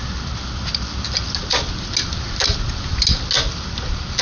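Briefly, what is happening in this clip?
About a dozen sharp mechanical clicks at an uneven pace, some in quick pairs, from the pulling rig as load is put on the crane scale.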